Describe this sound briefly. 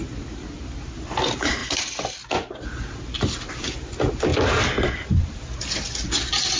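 Small sewing pieces and supplies being handled and put away: irregular rustling and crinkling with scattered light clicks and taps.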